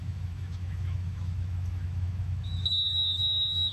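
A referee's whistle blown once near the end, one steady high-pitched blast about a second long, signalling the penalty taker to go. Under it runs a steady low stadium rumble.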